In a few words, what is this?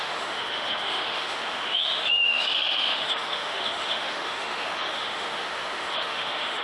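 songbird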